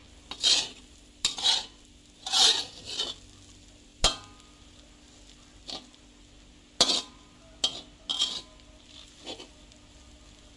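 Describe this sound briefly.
A metal spatula scraping and stirring dry shredded fish floss around an aluminium wok, in about ten uneven strokes.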